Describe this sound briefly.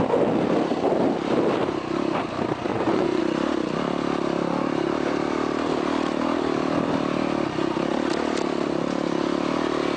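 Yamaha 450F dirt bike's single-cylinder four-stroke engine running under way.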